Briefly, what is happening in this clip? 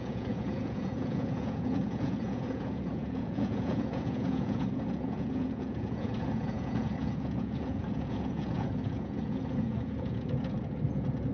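A quarter-scale ride-on train rolling along its track, the cars and wheels making a steady running noise throughout.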